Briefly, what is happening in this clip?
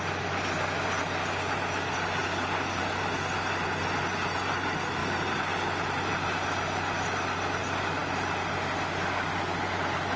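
Truck-mounted borewell drilling rig running steadily while drilling: a low engine drone under a loud, even hiss.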